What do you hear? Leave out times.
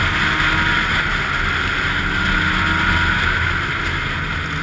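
Snowmobile engine running at trail speed, heard from the rider's seat with wind rushing over the microphone.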